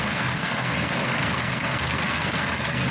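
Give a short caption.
Heavy diesel engine of a Vervaet Beet Eater 617 self-propelled sugar beet harvester running steadily under load while it lifts beet, a continuous deep drone with no break.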